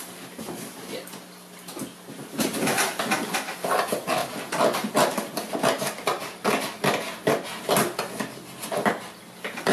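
Scissors snipping through cardboard packaging, a quick run of irregular sharp snips and crinkles from about two and a half seconds in until near the end.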